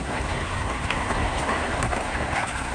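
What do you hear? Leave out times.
Bicycle tyres rolling along the rail trail with wind on the microphone while riding.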